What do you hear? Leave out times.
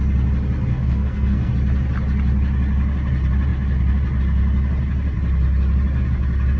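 1964½ Ford Mustang engine idling, a steady low rumble heard inside the car's cabin.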